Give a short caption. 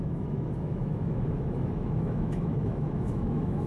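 Steady low roar of a Boeing 787-9's cabin in flight, the engines and airflow heard from a seat in economy, with a few faint clicks.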